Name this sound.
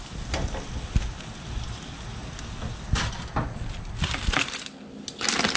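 aluminium foil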